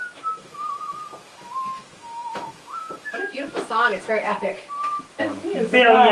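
A person whistling a short tune, one clear note at a time hopping up and down in pitch, with a few seconds of talk breaking in past the middle and one more whistled note after it.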